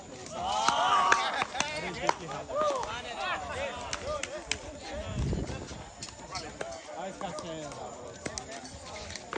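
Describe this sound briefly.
Pickleball rally: repeated sharp pops of paddles striking the plastic ball, over background chatter.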